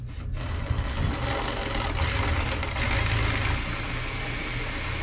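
Cordless drill drilling out a rivet at the awning's end cap, running steadily with a faint high whine. It starts about half a second in and stops suddenly.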